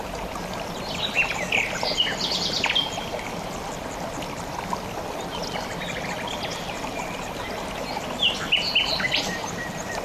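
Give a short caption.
River water flowing with a steady rush.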